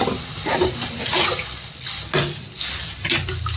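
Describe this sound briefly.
Besan batter poured into a hot steel kadai of fried onion masala, hissing loudly as it hits the pan.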